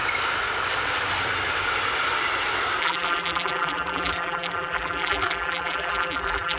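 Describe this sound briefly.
Long intermodal freight train of container flat wagons rolling past close by, a steady loud noise of steel wheels on rails.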